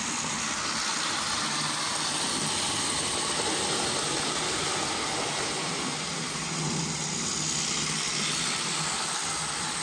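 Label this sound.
toy train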